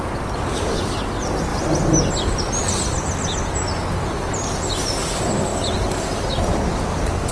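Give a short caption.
Small birds chirping in short, high calls.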